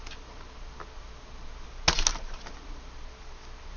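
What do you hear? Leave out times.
Light plastic clicks and taps from handling an Acer Aspire One netbook's loose keyboard and its ribbon cable connector.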